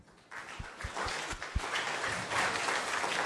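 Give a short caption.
Audience applauding.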